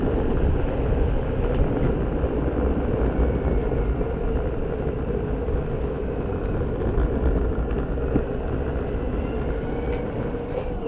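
Skateboard riding along: a steady whine with overtones over a continuous low rumble of wheels and wind on the microphone.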